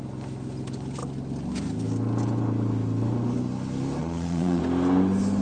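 Mercedes 190E's inline-six engine heard from inside the cabin while driving, running on all six cylinders with the misfire cured. Its note climbs as the car accelerates about one and a half seconds in, eases, then climbs again and drops sharply just before the end.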